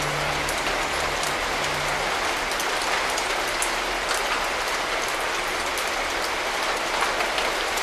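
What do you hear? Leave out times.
Steady falling water like a rain shower: an even hiss with scattered droplet ticks.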